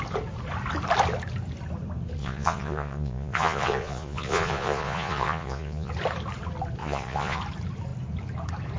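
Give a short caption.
Swimming-pool water gently lapping and trickling, quiet, with a steady low rumble underneath.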